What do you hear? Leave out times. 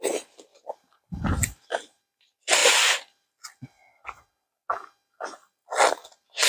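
Polyester tent groundsheet rustling and flapping in bursts as it is shaken out and spread flat, with short crunching footsteps on gravel between.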